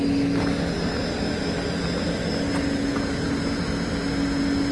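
A steady, engine-like mechanical drone with a constant low hum.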